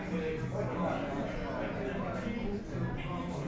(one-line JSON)
{"title": "The Dorset, Cafe, Brighton - The Dorset, Cafe - Friday Afternoon", "date": "2010-02-05 19:02:00", "description": "Friday afternoon, The Dorset Cafe, Brighton", "latitude": "50.83", "longitude": "-0.14", "altitude": "21", "timezone": "Europe/London"}